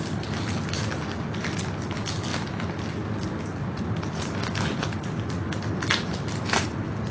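A foil booster-pack wrapper being torn open and crinkled by hand: a run of small crackles and rustles, with two louder crackles near the end.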